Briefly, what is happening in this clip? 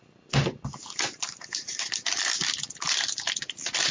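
A foil-wrapped trading-card pack being torn open.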